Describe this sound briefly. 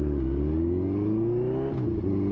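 Benelli TNT600's inline-four engine pulling under acceleration while riding.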